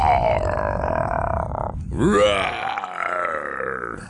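A man imitating a dinosaur's roar in a growling voice: one long roar that breaks off a little before halfway, then a second that opens with a rising pitch and holds to the end.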